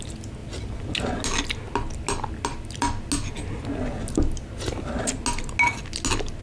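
White ceramic soup spoon clinking and scraping against a porcelain bowl while scooping noodle broth: a string of irregular light clinks, some with a brief ring.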